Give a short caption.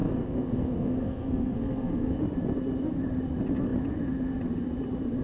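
Electric mountain bike's motor whining steadily at part power, under heavy rumble from wind and the ride on the microphone.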